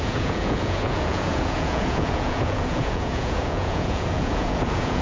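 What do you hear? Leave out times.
Wind buffeting the microphone on a motorboat under way, over the steady rush of the engines and the hull through the water.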